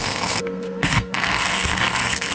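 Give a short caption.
Wire-feed (MIG) welding arc crackling and sizzling as a weld is laid in several runs, each broken by a short pause.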